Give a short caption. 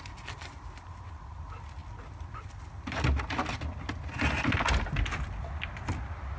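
A Labrador's paws knocking on a wooden board ramp and shed roof as she climbs.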